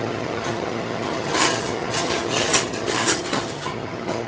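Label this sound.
dishes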